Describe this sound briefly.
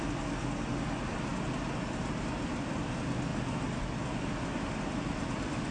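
Fire apparatus diesel engine running steadily at a fire scene, a constant low drone.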